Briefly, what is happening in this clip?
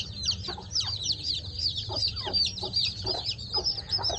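A brood of week-old chicks peeping nonstop, many short, high, falling cheeps overlapping in a constant chorus.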